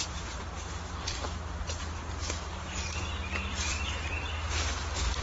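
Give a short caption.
Footsteps crunching through dry fallen leaves on a woodland dirt trail, over a steady low rumble, with a few short bird chirps now and then.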